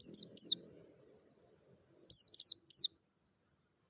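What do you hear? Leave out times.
White-eye (pleci) calling.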